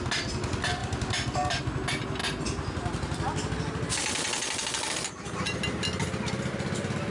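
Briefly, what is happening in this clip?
Pneumatic impact wrench hammering on the shaft nut of a gear in a truck differential housing, in three bursts.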